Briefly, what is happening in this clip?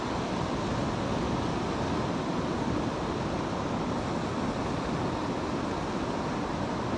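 Steady rush of surf breaking along a flat sandy beach, mixed with wind buffeting the microphone.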